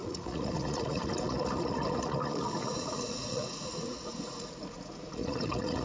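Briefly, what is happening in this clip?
Scuba diver breathing through a regulator underwater.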